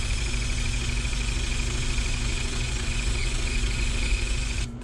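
Power tool spinning a rubber eraser wheel against vinyl stickers on boat gelcoat to strip them off, running steadily and then cutting off near the end.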